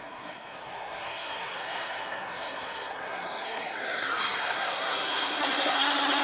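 Two large radio-controlled Embraer EMB 312 Tucano scale model aircraft flying in formation: their engines and propellers make a steady high whine that grows steadily louder as the models approach.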